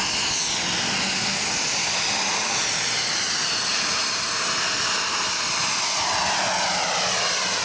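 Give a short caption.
The gas-turbine engine of a large radio-controlled F-16 model jet running steadily at high power, with a thin high whine on top.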